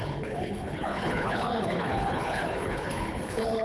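Chatter of many voices talking at once, with no single speaker standing out.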